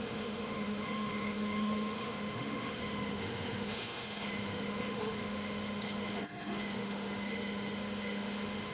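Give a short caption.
Steady low hum of the workshop.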